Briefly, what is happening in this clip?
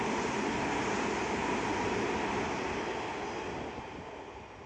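Hanshin 9000 series electric train running through the station at speed.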